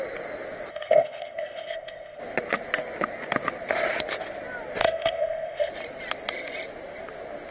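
Scattered sharp clicks and knocks over a steady hiss, the loudest a single knock about five seconds in: a bicycle and its mounted action camera rattling as the bike comes to a stop.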